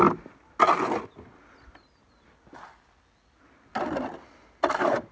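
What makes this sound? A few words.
wood knock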